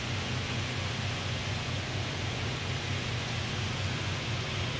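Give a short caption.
Plum wine in a glass carboy fermenting actively in secondary, fizzing and bubbling steadily like a coffee maker as carbon dioxide escapes. The sound is an even, rain-like hiss with a low, rapid throb underneath.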